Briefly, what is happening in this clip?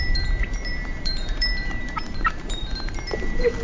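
Wind chimes ringing in scattered, overlapping high notes.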